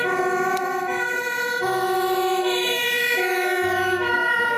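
Dutch fire engine's two-tone siren on an emergency run, switching back and forth between a high and a low note roughly every second.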